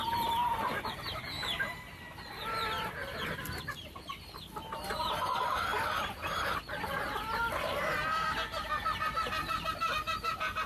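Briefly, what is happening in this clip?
Gamefowl chickens clucking and calling on and off.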